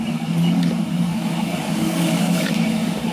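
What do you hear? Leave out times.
Steady low hum, like a motor running, with light clicks and taps of small phone parts and tools being handled.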